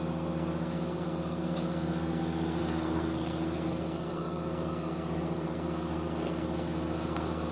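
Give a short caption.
John Deere 1025R sub-compact tractor's three-cylinder diesel engine running at a steady working speed, its flail mower turning as it chops through dry corn stalks.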